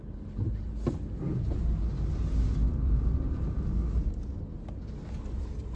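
Cabin sound of a 2024 Suzuki Jimny 5-door, with its 1.5-litre four-cylinder, creeping down a steep ramp under hill descent control with no braking. It makes a low rumble that swells in the middle, with one sharp click just under a second in.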